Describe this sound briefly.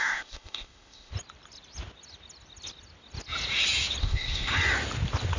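Open-air field ambience: birds chirping and calling faintly.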